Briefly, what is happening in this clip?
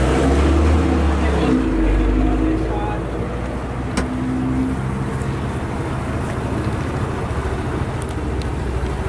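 Road vehicles' engines at a closed level crossing.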